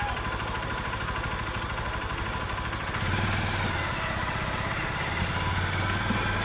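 A small engine running steadily at idle, growing louder about three seconds in, amid the general hubbub of a crowded street market.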